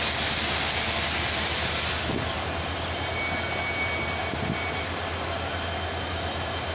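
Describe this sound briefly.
Freight train's electric locomotive beside the platform.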